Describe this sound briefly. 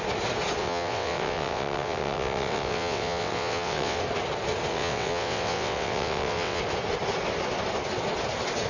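Vintage R7A subway car running at speed, heard from inside the car: a steady loud rumble with the clickety-clack of wheels over rail joints and the pounding of flat wheels.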